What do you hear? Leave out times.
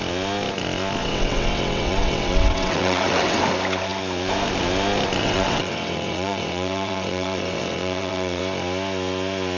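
Two-stroke chainsaw running at high revs in an Alaskan chainsaw mill, ripping lengthwise through a log, its pitch wavering under load.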